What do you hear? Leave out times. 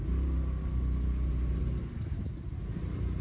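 Motor vehicle driving.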